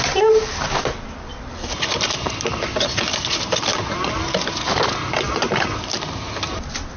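Wet clothes being handled and dropped into the plastic spin-dryer basket of a twin-tub portable washer: soft rustling with many small clicks and knocks against the plastic tubs.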